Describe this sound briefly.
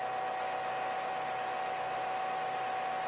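Engine room of a NOHAB-built MÁV M61 diesel locomotive: its EMD 567-series V16 two-stroke diesel running steadily under way, with a steady high whine over the dense engine noise.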